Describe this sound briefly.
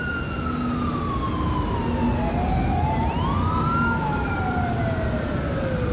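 A siren wailing in slow rising and falling sweeps.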